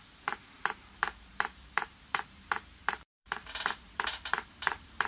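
Chinese diesel heater's solenoid fuel dosing pump clicking evenly, about four clicks a second, as it runs its priming cycle to draw fuel up the line. The sound cuts out briefly a little before three and a half seconds in, then the clicking resumes.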